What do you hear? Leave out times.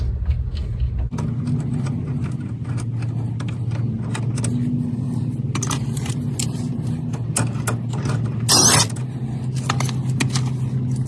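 Metal hand tools clicking and clinking on the threaded rod and nut of a homemade wheel hub puller as it is tightened to press the hub out.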